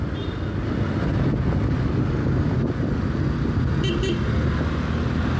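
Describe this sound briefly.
Ride-along on a motorcycle in city traffic: steady engine and wind rumble.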